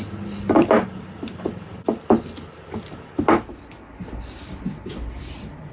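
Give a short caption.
Sharp clicks and knocks against a ceramic bowl as a block of cream cheese is broken up.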